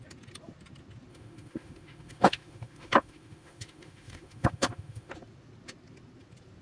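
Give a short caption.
Small sharp metal clicks and scrapes, about nine of them at irregular intervals, as a screwdriver pries the nickel strips off the 18650 lithium-ion cells of a DeWalt FlexVolt battery pack.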